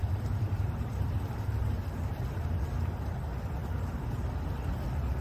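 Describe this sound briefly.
Bubbler-style fountain jet gushing up and splashing back into its pool.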